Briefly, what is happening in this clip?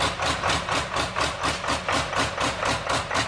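Turbocharged Detroit Diesel two-stroke engine running on a test stand, with its engine speed rising and dropping several times.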